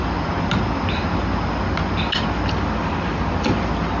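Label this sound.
plastic bottle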